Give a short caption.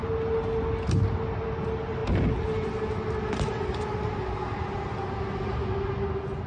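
BMX bike rolling over skatepark concrete with a steady hum that slowly sinks in pitch, broken by a few sharp knocks.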